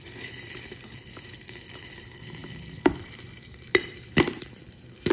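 Popcorn kernels popping in a Joulle electric kettle on its popcorn setting: four sharp single pops over a steady sizzle from the heating butter, in the early stage of popping.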